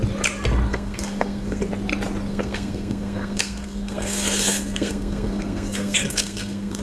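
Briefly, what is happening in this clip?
Metal forks clinking and scraping against plates in irregular sharp clicks as two people eat chow mein, with eating noises.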